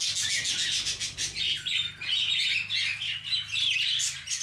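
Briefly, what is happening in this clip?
Several budgerigars chattering and chirping rapidly over one another, the chatter swelling and easing in waves with a few brief lulls.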